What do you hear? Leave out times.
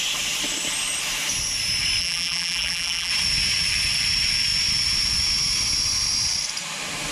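Air rushing out of a large off-road tire through an opened Monster Valve secondary valve stem as the tire is aired down from 27 to 13 psi.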